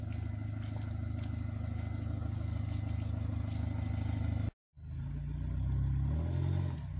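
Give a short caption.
Off-road SUV engines running at low speed on a muddy forest track.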